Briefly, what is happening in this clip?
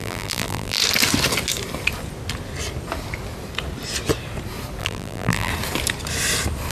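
Boiled snails being eaten by hand: scattered clicks and crunches of the snail shells being handled and picked at, with a few short louder noisy bursts spread through.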